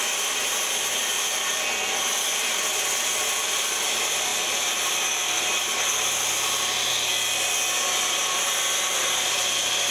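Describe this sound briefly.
Electric power saw cutting through the wall for a window opening, running steadily.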